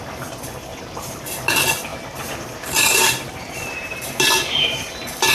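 A metal spoon stirring sugar into steamed beaten-rice flakes in a metal pot, clinking against the pot four times, each clink ringing briefly.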